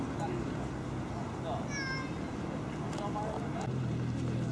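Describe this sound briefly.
Outdoor ambience.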